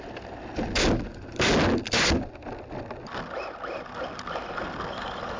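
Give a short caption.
Onboard sound of a radio-controlled car driving on packed snow: its motor and drivetrain running with tyre and chassis noise.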